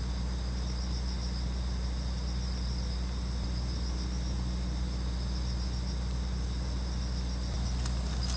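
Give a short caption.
Crickets chirping steadily.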